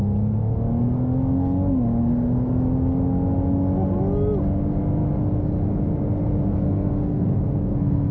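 Ferrari 296 GTB's twin-turbo V6 hybrid accelerating hard on track. Its pitch climbs, falls sharply at a gearshift about two seconds in, then climbs slowly and steadily through the next gear.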